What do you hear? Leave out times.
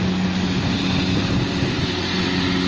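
Kubota DC70 Plus combine harvester's diesel engine running steadily under working load as the machine crawls through a boggy rice paddy.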